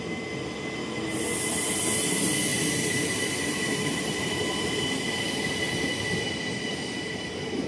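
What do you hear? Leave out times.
Siemens Desiro ML electric multiple unit (SNCB AM08) running slowly into the station past the platform, rumbling on the rails with a steady high whine.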